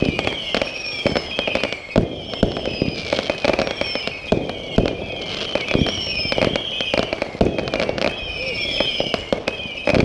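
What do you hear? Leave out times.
Fireworks firing in quick succession: shot after shot launches and bursts in a steady stream of bangs and crackles. A high, wavering whistle-like tone runs underneath throughout.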